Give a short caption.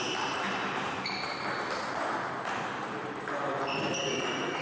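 Table tennis balls striking bats and tables in rallies.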